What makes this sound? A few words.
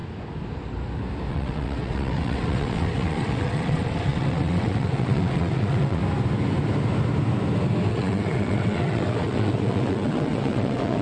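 diesel locomotive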